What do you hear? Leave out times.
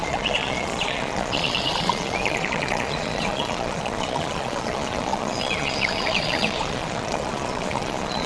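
The Kükü river flowing steadily.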